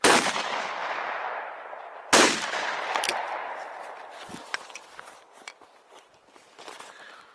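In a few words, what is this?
shotgun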